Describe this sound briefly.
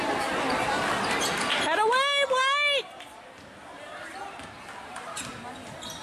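Basketball gym noise: crowd chatter, sneakers squeaking on the hardwood and the ball bouncing during live play.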